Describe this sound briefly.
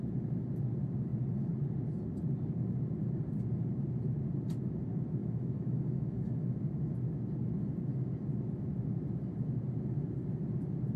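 Steady low cabin noise inside an Airbus A330-900neo in flight: engine and airflow noise from its Rolls-Royce Trent 7000 engines, heard from a window seat by the wing. There are a few faint, tiny clicks.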